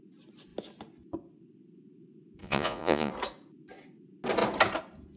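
A couple of light knocks, then two bursts of rattling clatter about a second each: objects being handled and moved about, with a door or drawer being worked.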